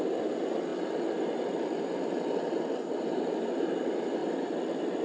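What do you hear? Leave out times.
Blacksmith's forge running with a steady rushing noise while steel cable heats for forge welding.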